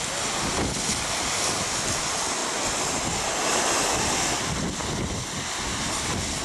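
Wind buffeting the microphone in irregular gusts over the steady wash of waves breaking on a shore.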